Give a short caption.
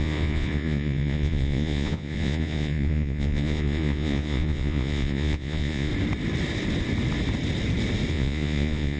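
A 1983 Husqvarna TC 500 motocross bike's engine running loudly and steadily under load.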